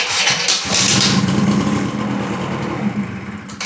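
Small two-stroke engine of a 2004 Can-Am DS 90 ATV being started on its battery, catching about a second in, then running and revved up to about clutch-engagement speed before stopping abruptly near the end.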